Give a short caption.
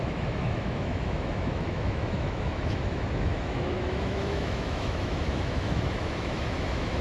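Steady roar of Niagara Falls' Horseshoe Falls and the rapids above its brink, with wind buffeting the microphone.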